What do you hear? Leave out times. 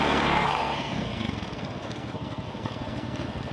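A small engine running steadily.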